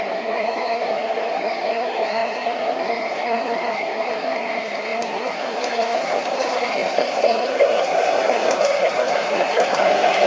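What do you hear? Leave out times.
O gauge model freight train running on three-rail track.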